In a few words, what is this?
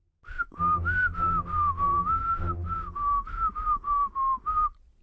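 whistling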